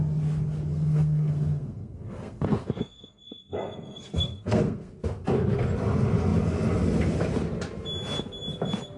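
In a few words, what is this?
elevator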